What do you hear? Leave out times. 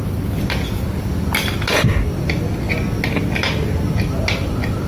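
Scattered light taps and clicks of a kitten's toys, plastic skipping-rope handles and a small ball, knocked about on a concrete floor.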